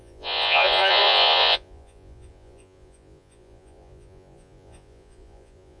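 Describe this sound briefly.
Fire-department two-way radio traffic.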